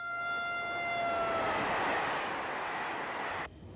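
A train passing at speed, its horn sounding one held note that sags slightly in pitch as it goes by and fades after about two seconds, under a rush of wind and rail noise. The sound starts and cuts off suddenly, the cut falling just before the end.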